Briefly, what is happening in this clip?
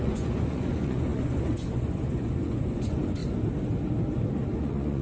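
CC 201 diesel-electric locomotive running close by, just uncoupled from its train for shunting: a steady low engine rumble, with a few sharp clicks over it.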